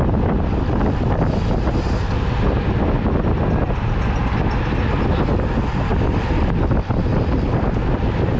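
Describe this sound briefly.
Loud, steady wind noise on the microphone of a camera carried on a racing bicycle at speed, a continuous low rumble with no breaks.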